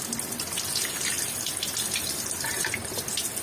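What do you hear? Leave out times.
Water running from an outdoor tap into an aluminium bowl and spilling over it onto stone, with many small splashes and drips.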